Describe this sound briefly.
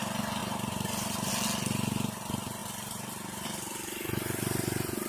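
Red Lion gas-engine semi-trash pump running steadily while it pumps muddy water through its suction and discharge hoses.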